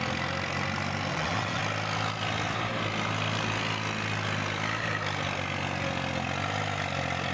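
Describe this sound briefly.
Diesel farm tractor engines running and labouring as a tractor tries to pull a front-loader tractor out of deep mud.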